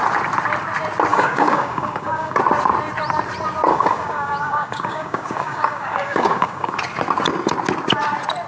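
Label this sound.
tennis ball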